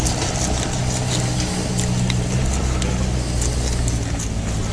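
A steady low mechanical hum runs throughout, with faint scrapes and ticks of a fillet knife slicing along a large fish.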